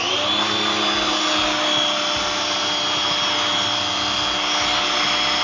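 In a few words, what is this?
pressure washer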